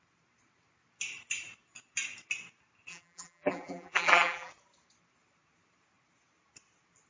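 A metal spoon clicking against a glass jar and scraping as fine sugar is scooped and spread over dough on a wooden board: a run of light clicks, then one louder scrape about three and a half seconds in.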